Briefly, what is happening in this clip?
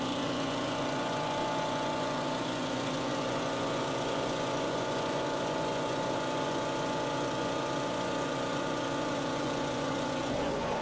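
Small gasoline engine of a pressure washer running steadily under load, over the hiss of water spraying from the spinning nozzles of a 16.5-inch rotary surface cleaner pushed across wooden deck boards.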